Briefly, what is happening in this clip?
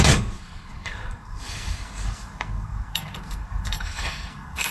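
Cordless drill running in bursts, a steady whine each time, spinning a small bit inside a diesel injector part to clear out carbon.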